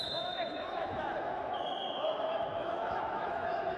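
Wrestling shoes squeaking on the mat as the wrestlers push and shift their feet: two short high squeaks, one right at the start and a slightly lower one about two seconds in.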